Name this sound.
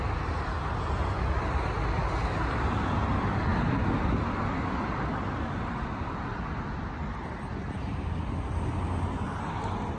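road traffic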